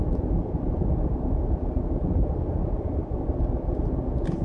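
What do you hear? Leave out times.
Steady low rumble of a car driving slowly, heard from inside the cabin: engine and tyre noise on the road.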